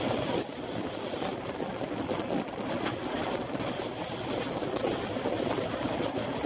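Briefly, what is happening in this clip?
Road bike riding at speed on smooth tarmac, its drivetrain and tyres heard as a steady mechanical noise through a handlebar-mounted camera.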